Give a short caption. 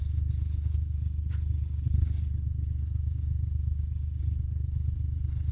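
A steady low hum under several brief rustles and tearing sounds: cucumber leaves and stems handled by hand, side shoots pinched off.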